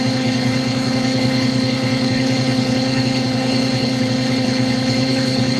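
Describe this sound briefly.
Brushless motors and propellers of an MJX Bugs 2W quadcopter whining steadily, heard close up from a GoPro strapped to the drone.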